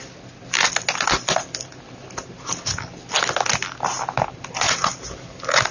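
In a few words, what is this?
plastic packaging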